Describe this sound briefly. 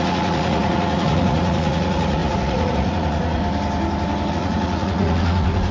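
Diesel switcher locomotive running along the track, its engine giving a loud, steady drone.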